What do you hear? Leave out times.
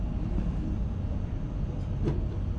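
Vintage toast-sandwich vending machine at work after its button is pressed.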